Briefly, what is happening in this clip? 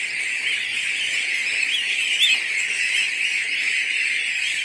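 Hundreds of 18-day-old goslings peeping together in a steady, high-pitched chorus.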